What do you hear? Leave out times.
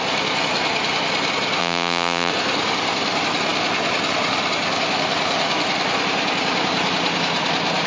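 Homemade three-cylinder engine, built from three Briggs & Stratton single-cylinder small engines coupled by a chain, running steadily and loudly at about the highest speed it will rev to.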